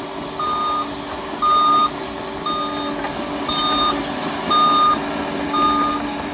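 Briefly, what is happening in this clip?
Liebherr 746 crawler dozer's engine running steadily.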